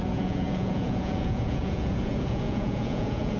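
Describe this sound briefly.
A 1914 electric tram running along street track, heard from the driver's cab. There is a steady low rumble of wheels on rail, and a whine that slowly rises and falls in pitch as the tram speeds up and slows.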